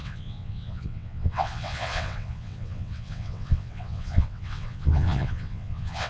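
Water sloshing and trickling as a wet cast net is drawn in and lifted out of shallow water, with short splashes about one and a half seconds in and again near the end.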